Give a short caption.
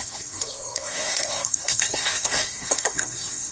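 Chickens clucking over a steady high drone of insects.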